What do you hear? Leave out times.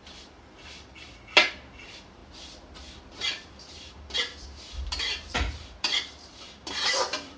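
Steel spatula scraping and clinking against a steel kadhai as vermicelli is stirred and dry-roasted in a little ghee, in quick irregular strokes with a few sharper knocks now and then.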